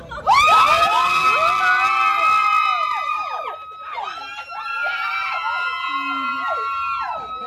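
Several people screaming with excitement at a marriage proposal: long, high-pitched overlapping screams that break out about half a second in, pause briefly near the middle and then carry on.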